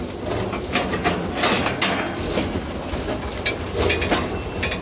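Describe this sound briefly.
Narrow-gauge steam train running.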